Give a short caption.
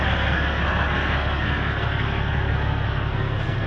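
Peterbilt truck's diesel engine idling steadily, heard from inside the cab.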